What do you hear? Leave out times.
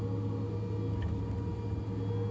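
Diesel engine of a Cat 305.5E2 mini excavator running steadily under working load.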